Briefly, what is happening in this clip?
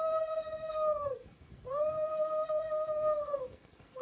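Conch shell (shankha) blown in long, steady blasts.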